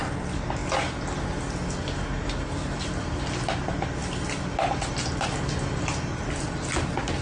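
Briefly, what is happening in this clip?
Hand potato masher pressing cooked potatoes in a plastic microwave dish.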